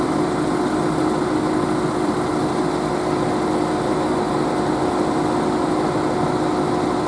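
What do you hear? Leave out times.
Level crossing warning bell sounding without a break while the barriers are down and the train is awaited, a steady ringing tone that does not change.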